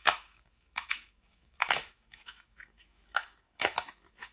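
Die-cut foam-board puzzle pieces being pressed out of their sheet by hand. The result is a string of crisp crunchy pops and snaps, about seven, irregularly spaced.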